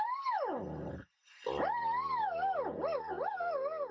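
A dog howling: two long, wavering howls that rise and fall in pitch, with a short break between them.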